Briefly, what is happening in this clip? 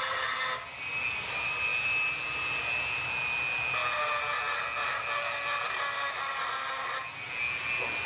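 Dremel 4000 rotary tool with a porting bit grinding the port of a Chinese 80cc two-stroke bicycle engine's cylinder: a steady high whine over a hissing grind.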